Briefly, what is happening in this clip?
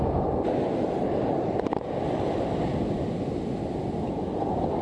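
Steady rush of big surf breaking on a sandy beach, dulled by wind buffeting the microphone.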